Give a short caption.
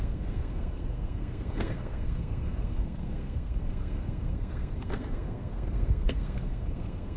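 Wheels rolling over a rough earth path, a steady low rumble with scattered small clicks.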